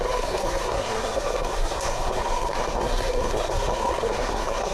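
A pot of thick brown-lentil daal simmering gently, a soft steady bubbling with occasional small pops.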